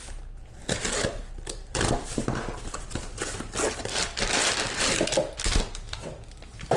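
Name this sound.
cardboard box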